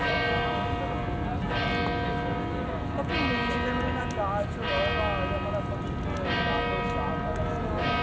San Marco, Wenecja, Włochy - Ringing bells in noon ( binaural)
Ringing bells in noon and soundscapes around ( binaural)
OLYPUS LS-100